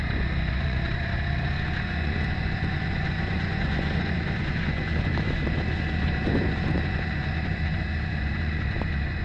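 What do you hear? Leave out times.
Motorcycle engine running while riding at low speed, with a steady high whine alongside.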